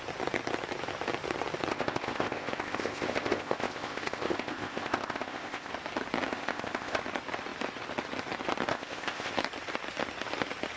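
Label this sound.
rain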